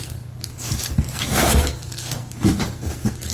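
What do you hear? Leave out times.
Clear plastic bag crinkling and rustling in stretches as a cast iron Dutch oven is handled and unwrapped.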